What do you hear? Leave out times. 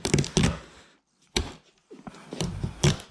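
Cardboard shipping box being cut open and pulled apart by hand: cardboard rustling and scraping, packing tape ripping, and knocks of the box against the floor, in irregular bursts with a few short pauses.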